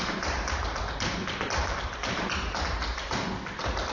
academy of performig art, stepdancer
stepdancer rehearsing in the classroom of HAMU
17 November, ~10:00